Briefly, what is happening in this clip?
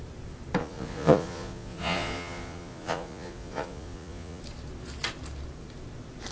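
Scattered small clicks and knocks of objects being put down and handled on a bedside table.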